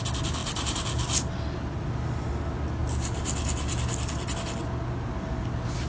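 Glass nail file rasping on a dentalium shell in rapid back-and-forth strokes, in two bouts of about a second and a half each, smoothing the shell's broken end.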